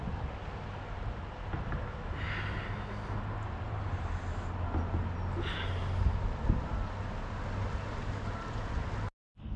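Steady low outdoor rumble with a hiss over it, cut off abruptly near the end and followed by quieter ambience.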